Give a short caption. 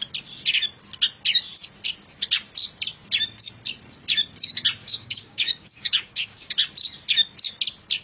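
Long-tailed shrike (cendet) singing.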